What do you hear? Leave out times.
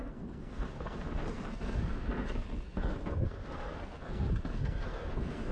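Mountain bike riding down a dirt trail: wind rushing over the camera microphone and tyres rumbling on the ground, with a few sharp knocks and rattles from the bike over bumps.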